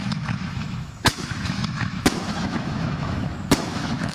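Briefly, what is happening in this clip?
Dynomite Fireworks Death Shells, large canister shells, breaking overhead.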